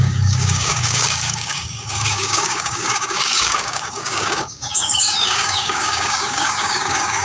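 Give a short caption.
Small electric motor and gearbox of a homemade RC truck whining steadily as it drives, with rattling and scraping from its tyres and chassis over gravel and rocks.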